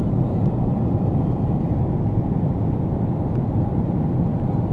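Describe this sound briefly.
Steady low drone of a Boeing 777's cabin in flight, the engines and rushing airflow heard from a window seat.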